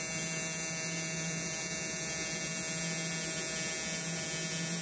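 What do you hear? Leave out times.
TIG welding arc from an Everlast Typhoon 230 inverter welder, fusing the seams of a sheet-metal tilt/trim reservoir.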